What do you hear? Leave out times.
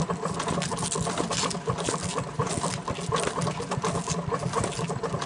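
Techsew HD industrial sewing machine running steadily, its motor humming under fast, regular needle strokes as it stitches through thick nylon webbing and Velcro strap.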